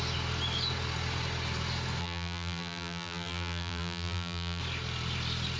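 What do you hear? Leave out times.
Sonalika 50 HP tractor's diesel engine running steadily while working a tilled field, a low drone with a regular pulse.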